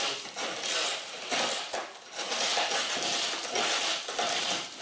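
Broken windshield glass crunching and crackling as it is broken and pulled away with tongs, with small glass fragments clinking. The crackling comes in irregular bursts throughout.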